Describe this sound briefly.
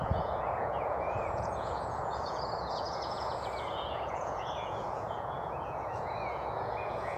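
Songbirds chirping and singing on and off throughout, over a steady outdoor background noise.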